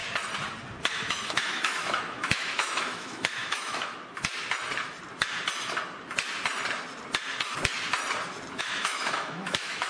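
Wooden fly-shuttle handloom being worked: a sharp wooden clack about twice a second as the shuttle is thrown and the beater knocks in the weft, with a swishing rush between strikes.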